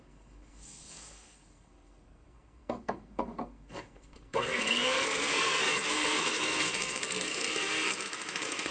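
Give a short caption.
Electric hand mixer whipping egg-white meringue in a glass bowl. After a few knocks.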